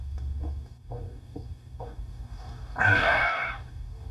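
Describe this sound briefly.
Small clicks and knocks of glasses handled on a table.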